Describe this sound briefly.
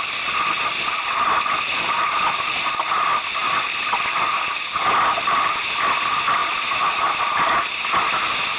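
Steady, loud rush of strong wind buffeting the microphone, mixed with water rushing and splashing along the hull of a small Sunfish sailboat moving fast.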